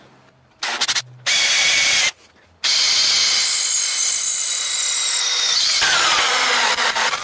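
Electric drill boring a hole into Rimu wood. It is started in two short bursts, then runs steadily from about two and a half seconds in, its whine dipping in pitch near the end as the bit bites deeper into the wood.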